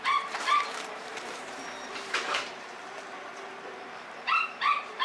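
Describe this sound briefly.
Tabby-and-white cat giving short, sharp yowls of displeasure.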